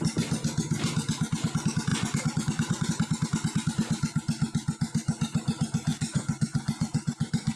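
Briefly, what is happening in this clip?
A small boat engine running steadily as the wooden boat moves through the water, with a rapid, even chugging pulse that does not change.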